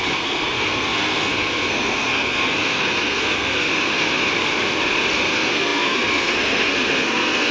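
Water of a small rocky waterfall rushing and splashing over boulders: a steady, unbroken roar of falling water.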